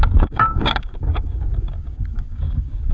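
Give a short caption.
Low rumble on a body-worn camera's microphone, with scrapes and knocks of hands working a lift net and its mesh at the water's edge.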